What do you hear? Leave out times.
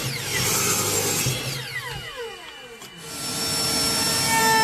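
Woodworking power tools in turn: a Metabo benchtop thickness planer's motor running steadily.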